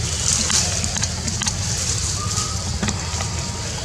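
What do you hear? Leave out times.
Outdoor ambience: a steady low rumble under a high hiss.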